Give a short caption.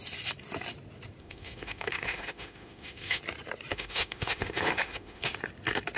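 Lip balm packaging being torn open and crinkled by hand.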